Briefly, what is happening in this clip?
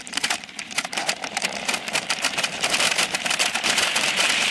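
Mountain bike riding fast down a dirt singletrack, heard from a camera clamped to the seat post: a constant clatter of tyres on dirt and the bike and mount rattling over the bumps, with rushing air.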